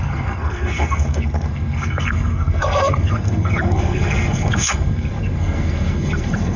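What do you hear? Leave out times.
Chickens clucking softly as they feed, over a low steady rumble.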